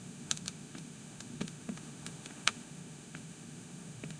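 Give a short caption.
Marker tip tapping quickly on a glass lightboard to draw dotted lines.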